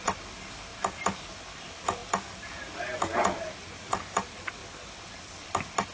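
Laptop button clicks, each a quick press-and-release pair, six times at roughly one-second intervals as photos are stepped through in a picture viewer.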